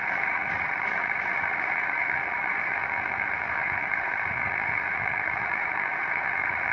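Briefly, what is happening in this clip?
uBitx HF transceiver receiving the 40-metre band through its speaker: a steady hiss of noise with several faint steady tones in it, the daytime spurious interference the owner blames on neighbourhood solar panel systems, picked up on a long wire antenna without a common-mode choke.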